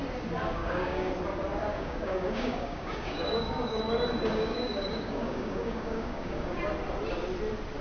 Calle Lunik #105 · 1er piso Consultorio No. 108 Torre II en Médica Campestre, Futurama Monterrey, León, Gto., Mexico - En la entrada del Hospital Médica Campestre.
At the entrance of the Hospital Medica Campestre.
I made this recording on september 3rd, 2022, at 12:13 p.m.
I used a Tascam DR-05X with its built-in microphones and a Tascam WS-11 windshield.
Original Recording:
Type: Stereo
Esta grabación la hice el 3 de septiembre 2022 a las 12:13 horas.
Guanajuato, México